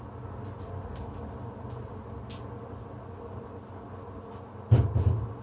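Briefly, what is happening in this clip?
Steady low electrical-sounding hum with a few faint ticks.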